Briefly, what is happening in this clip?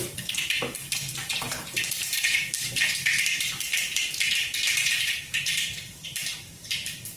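Mustard seeds spluttering in hot coconut oil in a kadai, the tempering stage of a Kerala dish.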